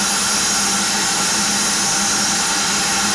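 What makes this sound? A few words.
steam locomotive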